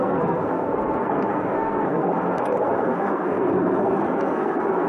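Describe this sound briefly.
Hankyu Kobe Line commuter train running, heard from inside the car.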